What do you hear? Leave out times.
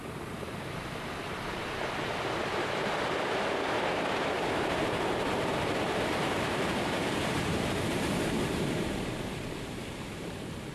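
Ocean surf washing onto a shore.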